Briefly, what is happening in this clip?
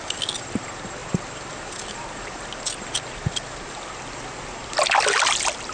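River water flowing steadily at the bank.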